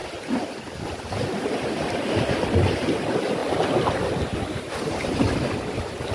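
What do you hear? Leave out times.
Wind gusting on the microphone over the steady wash of sea waves.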